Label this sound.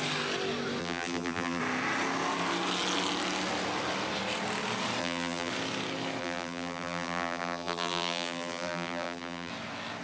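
race car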